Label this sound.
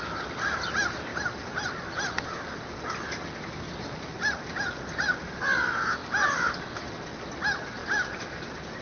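bird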